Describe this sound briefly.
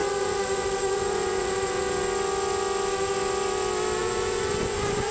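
Mini FPV quadcopter's four Emax MT1806 brushless motors and 5x3 propellers whining at a steady pitch in flight.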